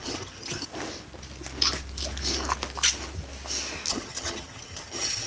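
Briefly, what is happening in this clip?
An Akita Inu dog chewing a bread stick: irregular, close crunches and bites as she eats small pieces fed from a hand.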